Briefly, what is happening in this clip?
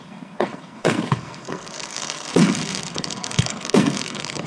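Aerial fireworks shells bursting.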